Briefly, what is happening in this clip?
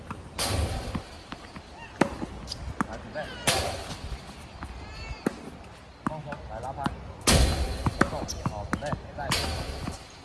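Tennis balls being hit with rackets and bouncing on a hard court during a rally: sharp pops at irregular intervals, with several louder short bursts of rushing noise.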